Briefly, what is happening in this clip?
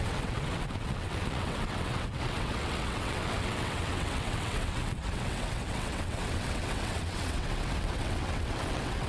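Heavy storm surf breaking and washing over a rocky shore in a continuous loud wash, stirred up by a post-tropical storm. Strong wind buffets the microphone with a low rumble throughout.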